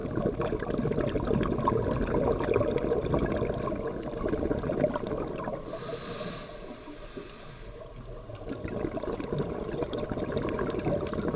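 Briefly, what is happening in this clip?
Scuba diver breathing through a regulator underwater: long, bubbling exhalations alternating with short, hissing inhalations, three breaths in all.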